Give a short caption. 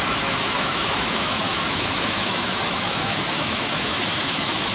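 Richiger R950MX grain bagger and its truck unloader auger running steadily, bagging high-moisture corn: a continuous machinery drone with a low hum and a few steady tones over a rushing noise.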